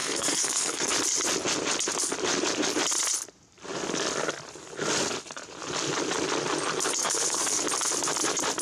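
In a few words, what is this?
coins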